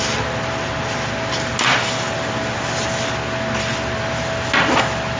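Paper index cards being handled and laid down on a table: two short, sharp sounds about three seconds apart, over a faint steady hum.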